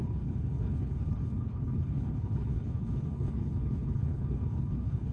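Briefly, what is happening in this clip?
Steady cabin noise of a turboprop airliner's engines and propellers: a loud low drone with two faint steady tones above it.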